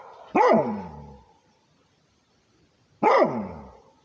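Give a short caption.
Rhodesian ridgeback barking to guard its territory.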